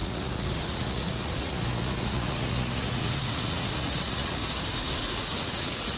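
Amtrak Siemens ACS-64 electric locomotive and its passenger train approaching from a distance: a steady rushing rumble with a low hum that fades out about four and a half seconds in.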